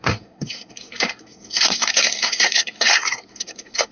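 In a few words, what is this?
card pack wrapper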